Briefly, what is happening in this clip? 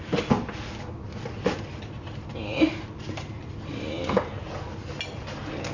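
Stacked ceramic dinner plates clinking and knocking against each other as they are worked out of their cardboard packaging, with cardboard scraping. The clinks come irregularly, a dozen or so sharp taps.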